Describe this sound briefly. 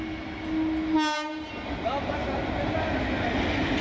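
A train horn sounds a short toot.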